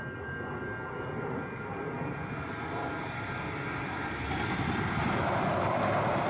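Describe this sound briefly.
A jet airliner flying low overhead, its engines a steady whine over a growing rush.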